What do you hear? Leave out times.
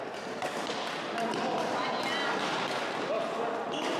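Badminton rackets striking a shuttlecock: a series of sharp, echoing hits at irregular intervals, with voices in the background.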